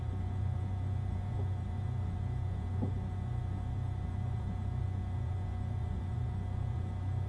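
Steady low electrical hum with a faint steady higher tone above it, and one faint click about two and a half seconds in.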